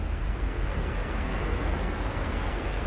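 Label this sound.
noise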